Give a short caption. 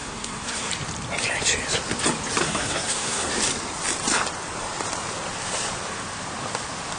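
Rustling handling noise with several short sharp knocks and clicks.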